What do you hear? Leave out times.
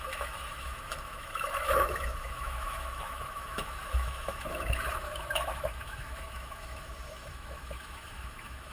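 Muffled underwater sound of a swimming pool picked up by a submerged camera.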